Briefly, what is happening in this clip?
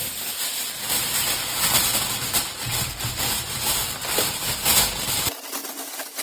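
Food sizzling as it fries in a pan, a fine steady hiss.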